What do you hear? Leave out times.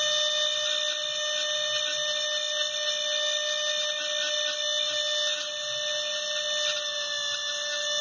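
Handheld rotary tool running steadily with a high, even whine as its bit works the small metal handlebar levers of a miniature model motorcycle.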